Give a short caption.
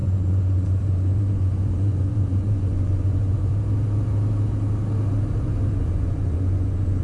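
Duramax 6.6L V8 turbodiesel pickup truck running with a steady drone.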